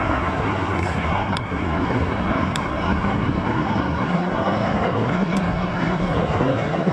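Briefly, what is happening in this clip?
Boeing 737-800's two CFM56-7B turbofan engines at takeoff thrust: a loud, continuous jet roar that grows louder as the airliner climbs out overhead.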